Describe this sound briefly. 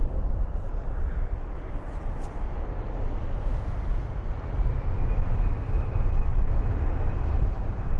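An Airbus A350-900's Rolls-Royce Trent XWB jet engines during landing: a loud, steady low rumble of jet noise that swells and eases.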